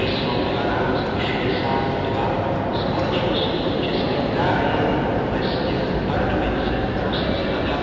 Pardubice Train Station, Pardubice, Česko - Pardubice Train Station
Recorded as part of the graduation work on sound perception.